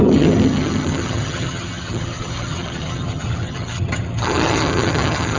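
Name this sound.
pouring liquid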